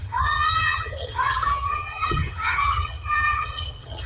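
Children's high-pitched voices calling out in a run of drawn-out shouts, with no clear words.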